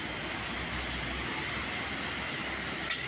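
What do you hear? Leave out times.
Metal spatula scraping and clanking against a steel wok while stir-frying rice.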